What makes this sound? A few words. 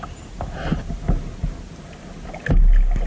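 kayak paddle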